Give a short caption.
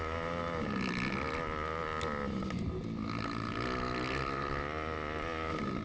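Pit bike engine revving hard on a dirt track, its pitch climbing and dropping again and again as the rider accelerates and backs off.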